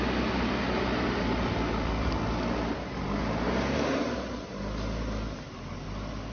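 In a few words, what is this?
engine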